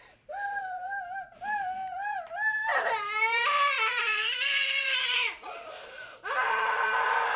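A young girl crying in grief: a run of long, high, wavering wails and sobs, broken by short catches of breath.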